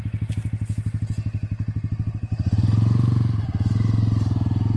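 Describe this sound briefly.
Bajaj Pulsar N160's single-cylinder engine ticking over with even, steady firing pulses.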